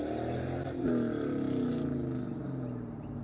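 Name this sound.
car exhaust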